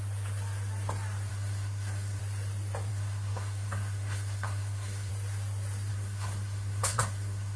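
Wooden spoon stirring pasta and guanciale in a frying pan: soft scrapes and light clicks over a steady low hum. Near the end come a few sharp knocks of the spoon against the pan.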